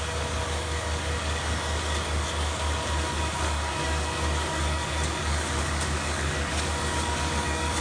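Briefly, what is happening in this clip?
Byron 8400 sweet corn harvester running under load as it harvests, a steady heavy engine drone that slowly grows louder as the machine comes closer.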